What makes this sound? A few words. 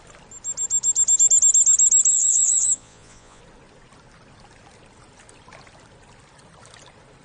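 animal call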